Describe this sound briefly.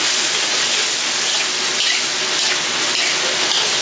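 Chopped onions sizzling steadily in hot oil in a steel wok, stirred with a metal ladle.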